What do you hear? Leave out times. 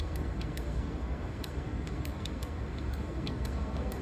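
Light, irregular clicks of a Harley-Davidson Road King's handlebar turn-signal switches being pressed over and over, entering the digits of the security PIN, over a steady low rumble.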